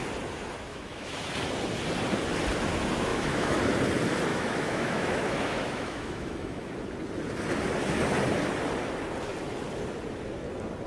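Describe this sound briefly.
Ocean surf breaking on a sandy beach, the wash swelling and easing in long surges. Wind buffets the microphone throughout.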